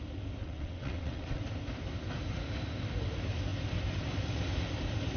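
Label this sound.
freight train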